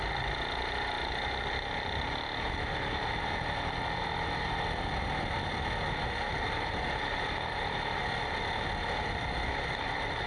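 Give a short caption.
ATV engine running steadily while the quad is ridden along a dirt trail.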